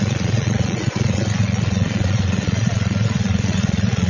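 ATV (quad bike) engine running steadily as it is ridden across the sand.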